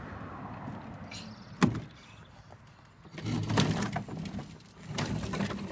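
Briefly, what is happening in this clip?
Hard plastic wheels of a Little Tikes Cozy Coupe ride-on toy car rumbling over rough tarmac as it is pushed along, with scattered knocks and clicks.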